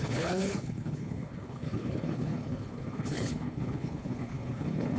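Kawasaki Ninja two-stroke drag bike engine revving hard, its pitch sweeping up shortly after the start and dropping again near the end, with a short hiss about three seconds in.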